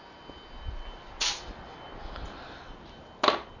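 Compression tester gauge being vented: one short, sharp hiss of air about one and a half seconds in, among faint handling and footstep knocks.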